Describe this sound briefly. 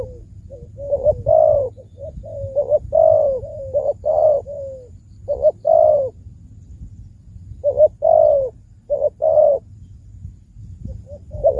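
Spotted dove (cu gáy) cooing, a decoy bird calling over and over in phrases of several short coos, with brief pauses between phrases.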